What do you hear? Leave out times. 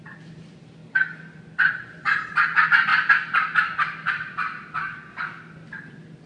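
Hen turkey fly-down cackle on a Talkin' The Talk MC122 Satisfaction turkey call. A couple of spaced yelps build into a fast, irregular run of cackling notes.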